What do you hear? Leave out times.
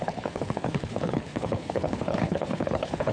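Hoofbeats of two ridden horses on a dirt road.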